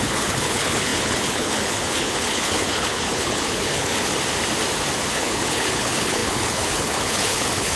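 Steady rush of river water pouring over shallow rocky rapids.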